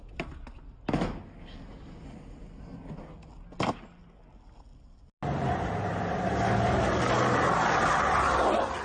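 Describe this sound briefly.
Skateboard sounds: sharp clicks and knocks of a board popping and landing, with wheels rolling on concrete.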